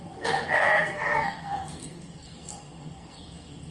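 A faint animal call, lasting about a second, starting under half a second in, over low steady room noise.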